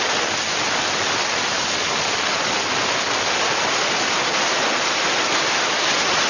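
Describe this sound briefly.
Wind rushing over the camera microphone during wingsuit flight: a loud, steady hiss of airflow with no change in it.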